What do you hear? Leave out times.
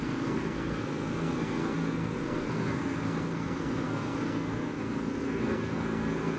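Steady hum of a stationary New York City Subway R68 car standing with its doors open, its on-board equipment running, with several steady low tones.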